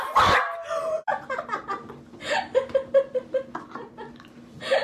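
Several young women laughing together: loudest at the start, then quieter rhythmic ha-ha laughter, with a louder burst near the end.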